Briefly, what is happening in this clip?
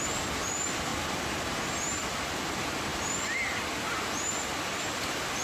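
Surf breaking on a sandy beach, a steady rushing wash of waves, with short high chirps repeating irregularly through it.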